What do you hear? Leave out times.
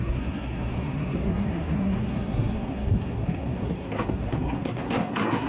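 Kobelco crawler excavator's diesel engine running steadily while the machine swings and digs its bucket into a rock pile.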